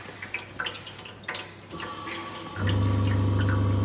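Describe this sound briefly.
Water running from a faucet and splashing and dripping into a basin, a patter of small irregular splashes.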